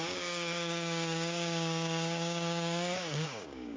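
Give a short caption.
Neo-tec NS892 two-stroke chainsaw cutting rounds off a log at full throttle.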